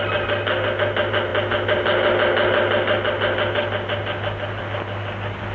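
A temple bell rung rapidly, about five or six strikes a second, with its ringing tone held under the strikes and slowly fading toward the end. A steady low hum from the old film soundtrack runs underneath.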